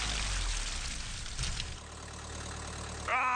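A motor vehicle's engine running with a steady low rumble, which drops in level a little past halfway. A short vocal cry comes near the end.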